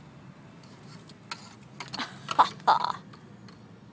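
Steady low hum of a car interior while driving, with a cluster of short, loud vocal sounds about halfway through: grunts or groans rather than words.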